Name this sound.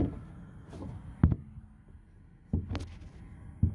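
car door lock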